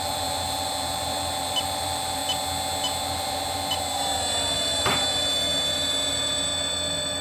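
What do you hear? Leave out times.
Three-phase ABB motor fed by an ABB variable-frequency drive, running with a steady electric hum and whine.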